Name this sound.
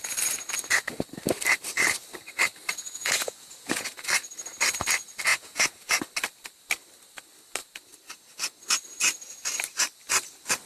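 handling noise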